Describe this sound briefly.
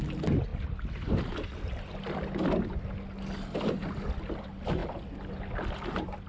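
Wind buffeting the microphone over water lapping at a small boat's hull.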